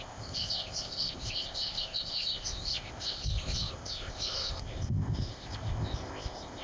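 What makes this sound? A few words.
birds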